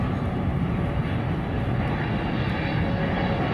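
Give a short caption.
Jet engines of a Korean Air Boeing 777 on final approach with its gear down. The steady jet noise, with a faint whine in it, grows steadily louder as the airliner nears and passes low overhead.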